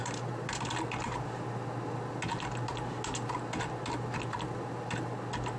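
Computer keyboard typing: irregular keystrokes in short runs as a shell command is typed.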